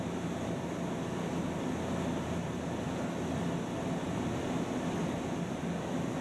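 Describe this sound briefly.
Steady hum of a Nankai 'Kōya' limited express electric train standing at the platform with its onboard equipment running, holding a few steady low tones over even station noise.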